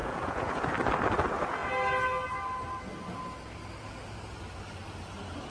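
Wind and road noise from a pickup driving at highway speed, with the wind buffeting the microphone. About two seconds in, a brief horn-like chord of several steady tones sounds. It is followed by a quieter low, steady hum.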